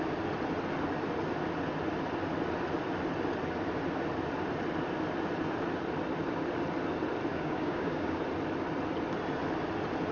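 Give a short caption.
Steady cockpit noise of a Cessna Citation jet in flight: an even rushing rumble of airflow and its twin turbofan engines.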